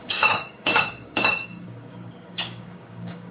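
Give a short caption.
Sharp metal-on-metal strikes from tools on car parts during a CV joint repair. A few come singly.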